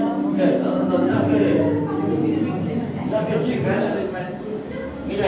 tondatei.de: aquarium colonia st. jordi